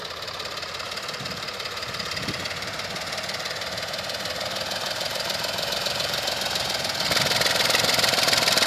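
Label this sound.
tractor engine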